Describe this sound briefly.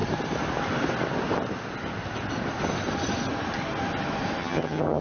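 Electric tram passing close by: its wheels rumble on the rails.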